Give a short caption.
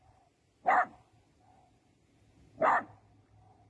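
A dog barking.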